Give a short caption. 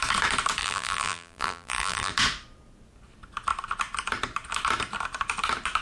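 Fast typing on a Durgod Taurus K320 tenkeyless mechanical keyboard with Cherry MX Speed Silver linear switches: dense runs of rapid key clacks, broken by a few short pauses.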